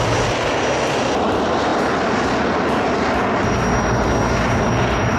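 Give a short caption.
Cirrus SF50 Vision Jet's single Williams FJ33-5A turbofan running at high power as the jet rolls down the runway.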